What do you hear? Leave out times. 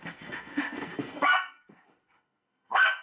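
Two terriers, a Jack Russell and a Welsh terrier, in rough play: quick runs of whining and yipping, broken by a couple of short pauses.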